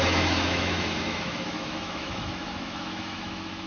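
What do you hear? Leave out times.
TransPennine Express Class 185 diesel multiple unit running past, its diesel engines droning with wheel-on-rail noise.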